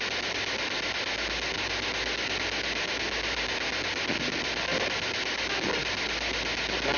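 Spirit box (ghost box) radio sweeping through stations: a steady hiss of radio static, with a few faint brief snatches of sound in the second half.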